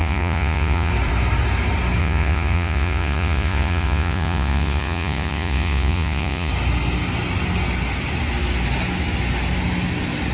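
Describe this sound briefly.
Loram rail grinder train passing while grinding: its diesel engines run under a loud, steady grinding noise from the grinding stones on the rails.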